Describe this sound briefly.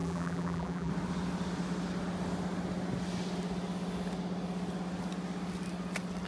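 Makita EH561 engine hedge trimmer's small two-stroke engine running at a steady speed.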